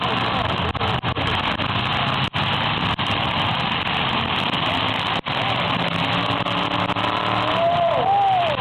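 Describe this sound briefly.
Demolition derby cars' engines running and revving loud and rough.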